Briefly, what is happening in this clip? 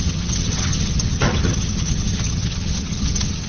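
Chorizo refried beans and bacon sizzling steadily on a hot Blackstone flat-top griddle, with a low rumble under the sizzle that fades and returns.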